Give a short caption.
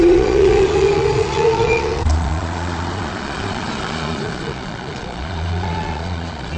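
Road traffic: cars and trucks running slowly past with a deep, steady engine rumble.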